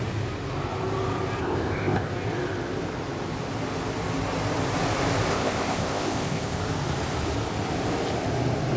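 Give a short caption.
A pack of IMCA Modified dirt-track race cars running at speed: a steady roar of many V8 engines that rises and falls a little as the cars come past.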